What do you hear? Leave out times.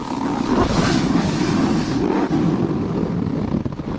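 Wind rushing over the microphone and a snowboard scraping across snow as the rider slides downhill, a loud, steady rough noise.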